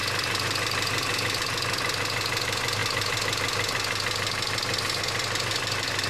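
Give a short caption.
Volvo V40 engine running steadily at idle, heard close up under the bonnet, with a rapid, even knocking from inside the engine: the knock the owner is trying to trace.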